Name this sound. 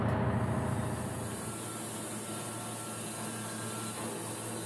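tractor engine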